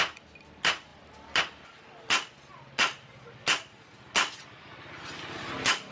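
Hand hammer striking chainsaw-bar steel on a post anvil: sharp metal-on-metal blows at an even pace of about one every 0.7 seconds, pausing briefly while a rising hiss builds before two more blows near the end.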